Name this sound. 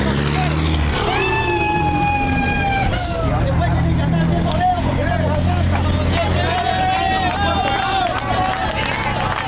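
truck engine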